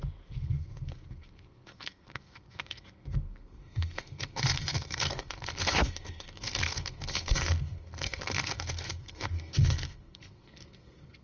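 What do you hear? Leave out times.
A trading card pack's wrapper being torn open and crinkled, among scattered clicks and taps of cards being handled.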